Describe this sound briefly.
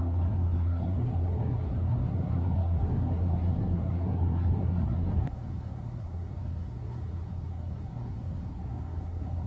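Steady low drone of marine engines and deck machinery.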